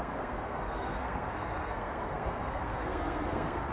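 Steady city road traffic: a continuous wash of tyre and engine noise from many passing cars, with two faint short high beeps about a second in.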